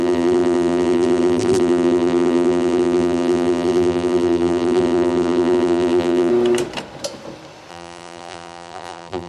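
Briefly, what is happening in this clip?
Drill press motor running with a steady hum as the bit bores dowel holes in a wooden breadboard end.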